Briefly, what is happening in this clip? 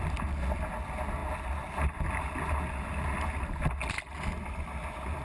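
Surf rushing and splashing against a sit-on-top kayak, with paddle strokes in the water.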